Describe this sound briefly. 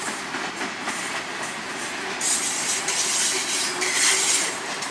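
Freight cars of a passing Union Pacific freight train rolling by: a steady rumble of steel wheels on rail with rhythmic clicking over the rail joints.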